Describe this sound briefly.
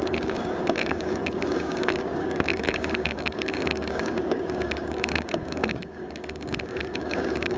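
Bicycle riding along asphalt, heard from a bike-mounted camera: wind rushing over the microphone with tyre noise and many small rattles and clicks.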